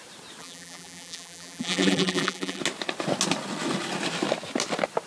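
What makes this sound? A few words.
dogs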